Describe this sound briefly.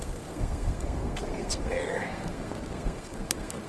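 Small wood campfire crackling with scattered sharp pops.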